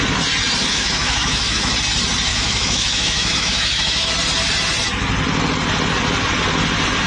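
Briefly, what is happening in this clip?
Engine-driven portable circular sawmill ripping a log into boards.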